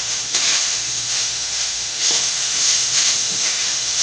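Ground beef sizzling in a skillet, cooked through, while a wooden spoon stirs and scrapes through it in repeated strokes that make the hiss swell and fade.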